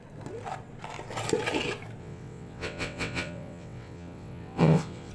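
Plastic spatula scraping and knocking against a glass bowl and plastic container while slushy, partly frozen milk is scraped into the bowl: a scrape about one and a half seconds in, a quick run of small clicks, then one loud knock about four and a half seconds in.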